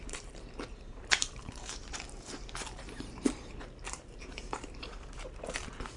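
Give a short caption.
Close-miked chewing of French fries.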